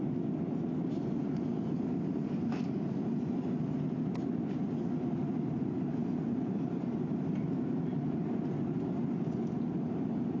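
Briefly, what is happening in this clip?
Steady cabin noise of an Airbus A330-300 in flight, heard from a window seat: an even, unbroken rumble of engines and airflow.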